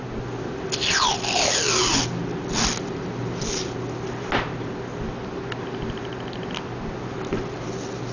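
Masking tape pulled off its roll: one long rip about a second in, then two shorter rips and a single sharp click a little after the middle.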